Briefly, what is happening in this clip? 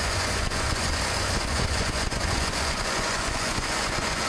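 Steam car-wash machine's spray gun hissing steadily as it blasts steam.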